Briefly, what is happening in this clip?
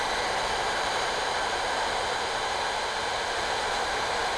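Electric heat gun blowing hot air steadily.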